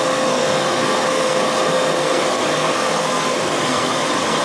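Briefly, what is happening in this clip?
VAX Rapide Ultra 2 (V90-RU-P) carpet washer's suction motor running with a loud, steady whine.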